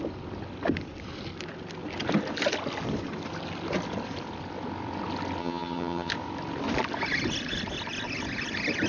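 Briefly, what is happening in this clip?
Small waves lapping against a small boat's hull, with wind on the microphone and knocks from handling fishing tackle.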